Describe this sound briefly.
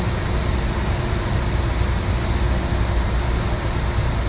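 Diesel bus engines running and pulling away, with traffic noise.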